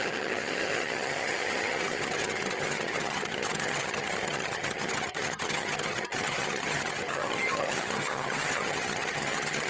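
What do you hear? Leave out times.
Ground fountain firework spraying sparks with a steady hiss.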